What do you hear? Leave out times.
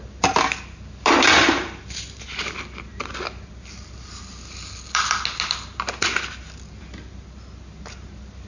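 Plastic makeup compacts and small containers being handled, opened and set down: scattered clicks, clacks and rustles in about six short bursts with quiet between them.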